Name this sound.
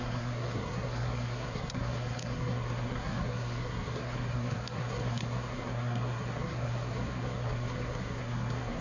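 hum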